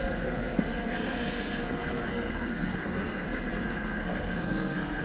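Crickets calling in a steady, unbroken high-pitched chorus.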